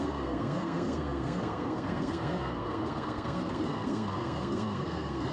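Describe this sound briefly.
1986 Honda CR500's single-cylinder two-stroke engine being ridden hard.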